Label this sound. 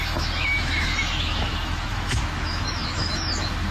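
birds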